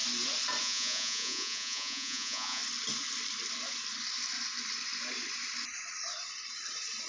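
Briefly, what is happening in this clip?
Onion masala frying and sizzling in a black pot while a wooden spatula stirs it, knocking against the pot a few times.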